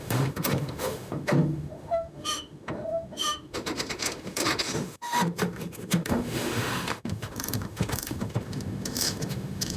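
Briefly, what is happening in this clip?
Close-up handling of a small rusty metal toy car and its parts: a string of light clicks, taps and scrapes.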